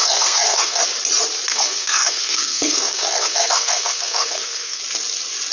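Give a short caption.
Food sizzling in hot oil in a steel kadai while a metal spoon stirs it, clicking and scraping against the pan.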